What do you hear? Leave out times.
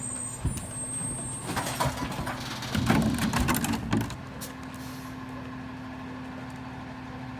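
Freightliner M2106 garbage truck's diesel engine held at raised revs, the way it runs the Heil Durapack 5000 rear loader's packer.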